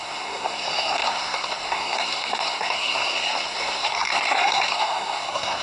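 Mountain bikes riding past on a dirt forest trail: a faint rush of tyres over soil and leaf litter with scattered clicks and crackles, swelling to its loudest about four seconds in.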